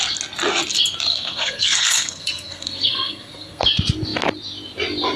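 Dry uncooked rice scooped with a plastic measuring cup and poured into a metal pot, the grains rustling and pattering. A few sharp clicks come a little after the middle, about four seconds in.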